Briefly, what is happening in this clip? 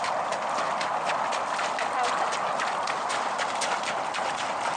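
Hoofbeats of a ridden horse on wet ground: a quick, uneven run of sharp hoof strikes.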